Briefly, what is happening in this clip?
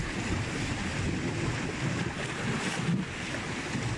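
Sea waves washing and breaking against shoreline rocks, a continuous loud rush of surf, with wind noise on the microphone.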